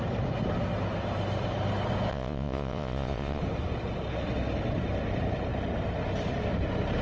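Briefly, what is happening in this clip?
Cummins NHC-250 855 six-cylinder diesel of an M923 military truck running.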